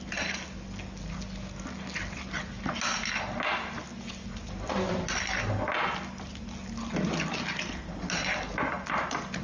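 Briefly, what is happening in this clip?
A metal utensil stirring and scraping a wet gram-flour batter in a glass bowl, with irregular clinks of metal against glass.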